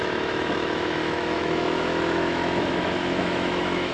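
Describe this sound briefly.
Honda Click 160 scooter's single-cylinder engine running steadily under way, with steady wind noise over it.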